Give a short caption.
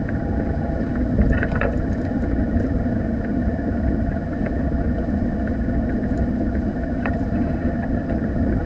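Mitsubishi Delica's 2.8-litre four-cylinder turbodiesel engine running steadily as the van drives over a rough dirt track, heard from inside the cab.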